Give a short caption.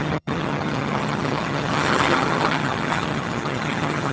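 River water sloshing and lapping, with wind buffeting the microphone: a steady rushing noise without any clear engine tone. It breaks off for an instant several times.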